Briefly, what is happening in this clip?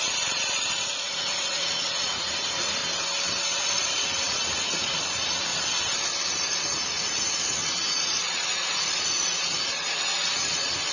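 Angle grinder running steadily with its disc grinding the edge of a steel cleaver, a loud even hiss with a faint whine.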